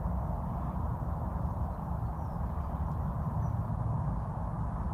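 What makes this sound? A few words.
birds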